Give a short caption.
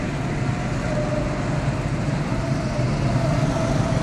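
Petrol go-karts running laps on a track.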